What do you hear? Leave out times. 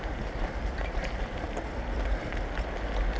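Wind rumbling on a moving GoPro's microphone, over a steady outdoor hiss of road traffic.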